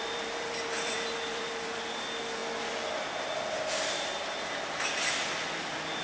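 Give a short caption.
Production-line machinery running steadily at a line of LGM75C double disc grinders for connecting rods.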